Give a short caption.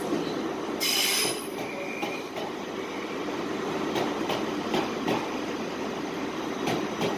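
Train wheels clicking and squealing as a train moves over the station tracks and points.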